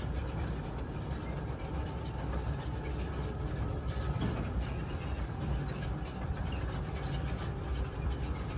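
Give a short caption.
Hokuriku Juki Kogyo narrow-gauge diesel locomotive running steadily under way, with many small clicks and rattles from the wheels and running gear on the light rails.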